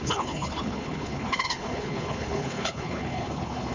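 Steady low rumble of a road vehicle heard from inside while it is moving. There is a brief voice just after the start, a short buzzy burst about halfway through and a sharp click near the end.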